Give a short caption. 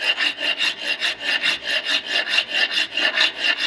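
Standard flat hand file, toothed on its faces and edge, rasping back and forth across a metal workpiece clamped in a bench vise, in quick, even strokes. A steady high ringing note runs under the strokes.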